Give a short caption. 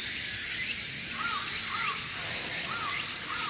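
Insects droning steadily at a high pitch.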